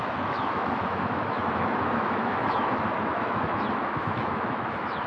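Steady outdoor background rush, with a bird giving a short, high, falling chirp about once a second.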